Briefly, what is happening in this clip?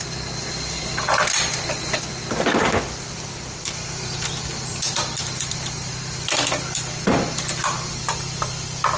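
Metal hand tools clinking and tapping as a ratchet and socket extension are handled and set into the spark plug wells of a Suzuki K6A three-cylinder engine.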